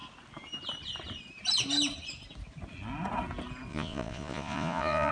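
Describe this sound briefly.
Cattle mooing several times.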